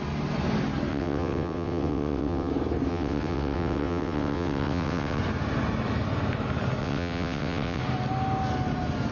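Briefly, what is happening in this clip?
An engine running steadily, mixed with rustling and knocking as the phone is handled and taken off its gimbal.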